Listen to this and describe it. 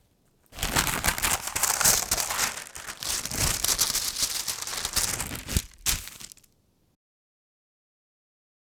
Sound effects > Objects / House appliances
baking-paper-removing
A baking paper being removed from a baking tray. Recorded with Zoom H6 and SGH-6 Shotgun mic capsule.